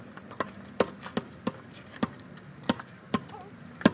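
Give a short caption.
Footsteps on pavement close by.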